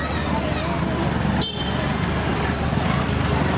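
Busy street noise: a motorcycle engine running past amid steady traffic, with people's voices in the background.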